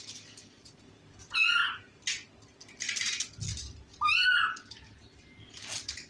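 Ginger kitten meowing twice, two short high calls a little under three seconds apart, the second louder. Brief rustling noises come in between.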